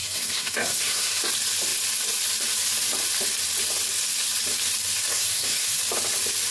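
Bell pepper pieces sizzling in hot oil in a frying pan, stirred with a wooden spatula that knocks and scrapes lightly against the pan. The sizzle grows louder about a second in.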